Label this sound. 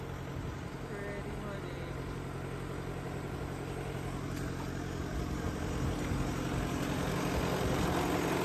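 tractor engine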